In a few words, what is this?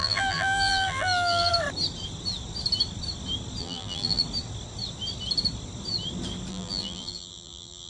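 toy tractor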